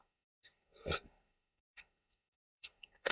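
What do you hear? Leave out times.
Mouth sounds of eating fufu and vegetable soup by hand: a few separate smacks and clicks of chewing and swallowing.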